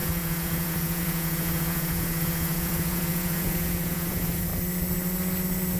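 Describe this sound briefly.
Quadcopter's electric motors and propellers whining steadily, heard close up through the onboard camera's microphone.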